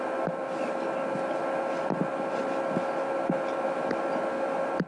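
Steady electrical hum and hiss with a few thin steady whine tones, broken by about five sharp clicks, the loudest a little past four and a half seconds in.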